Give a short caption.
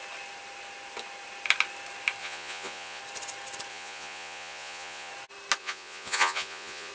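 Knife cutting raw fennel bulb on a plastic cutting board.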